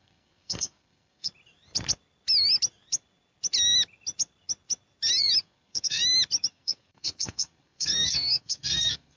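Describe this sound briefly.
Olive-backed sunbirds (sogok ontong) calling together, the busy chatter of a gathered group. Rapid high chirps and bouncing, trilled notes come in quick bursts.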